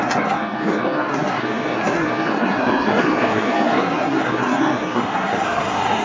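Steady road traffic noise from vehicles passing on the street, with a wavering engine hum running through it.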